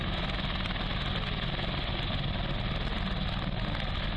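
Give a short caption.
Westland Apache AH1 attack helicopter, its rotors and twin turboshaft engines running steadily at high power as it lifts off and climbs away.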